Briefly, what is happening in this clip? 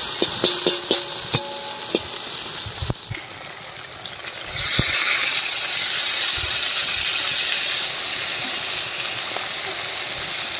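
Metal spatula scraping and clicking against a large wok as onions, tomatoes and green chillies fry.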